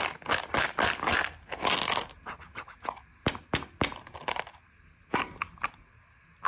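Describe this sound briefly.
Close-up handling of candy packaging: a string of sharp clicks and crackles from a plastic Mentos gum bottle being opened and its gum pellets tipped out, with bursts of crinkling plastic wrapper.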